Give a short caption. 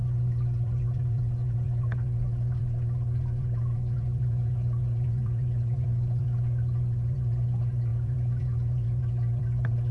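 Steady low hum of a 55-gallon fish tank's running filter, heard underwater from inside the tank, with two faint ticks.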